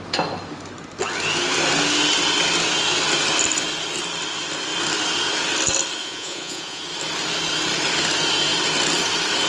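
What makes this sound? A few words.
hand mixer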